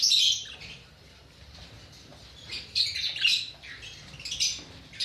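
Budgerigars chirping in short, high, quick clusters: one burst at the start, then more chatter from about halfway through.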